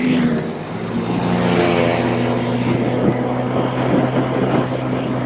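Motorbike engine running steadily at cruising speed, a constant hum with rushing air noise that swells and fades. About one and a half seconds in, a higher engine tone slides down in pitch.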